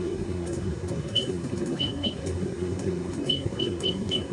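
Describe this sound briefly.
Cordless phone handset keypad beeping as a number is keyed in.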